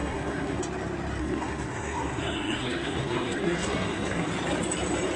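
Tractor-driven threshing machine running steadily while threshing mustard, a loud, even mechanical rumble from the engine and thresher.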